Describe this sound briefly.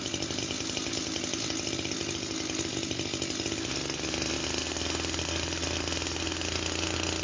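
Maruyama BIGM JC26 26cc two-stroke brush cutter engine running just after a pull start, its speed climbing slowly and steadily.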